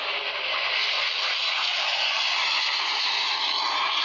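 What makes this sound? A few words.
airplane engine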